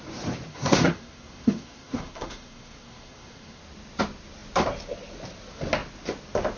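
A person rummaging for a folder of papers: scattered knocks and clicks of drawers and cupboards being handled, with a brief rustle about a second in and a run of sharper clicks in the second half.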